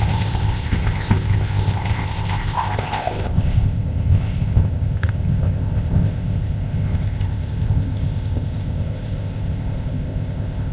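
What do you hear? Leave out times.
Oil pouring from a metal drum through a plastic funnel into a JCB backhoe loader's filler, a steady trickling splash.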